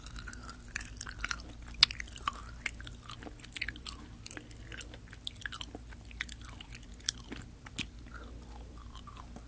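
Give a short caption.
Close-up chewing of Fini sugar-coated sour gummy candy, picked up right at the mouth by a binaural microphone: wet, sticky mouth sounds with a steady run of small clicks and smacks.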